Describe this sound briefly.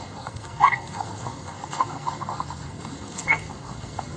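Young white turkeys feeding at a grain trough.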